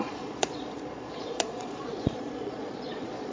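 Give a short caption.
DC TIG welding arc from a Dynaweld TIG 200B inverter welder running in plain TIG mode at about 150 amps: a steady, quiet hiss and hum.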